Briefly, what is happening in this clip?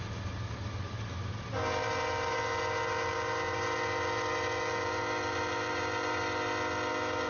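Freight locomotive's multi-chime air horn blowing a sequence of blasts.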